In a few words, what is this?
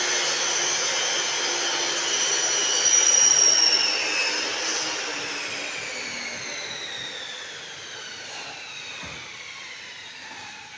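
machine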